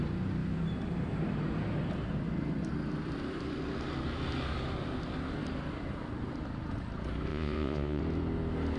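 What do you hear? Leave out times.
Honda Zoomer-X scooter engine running under way, its pitch rising and falling several times as it speeds up and eases off, over steady road and traffic noise.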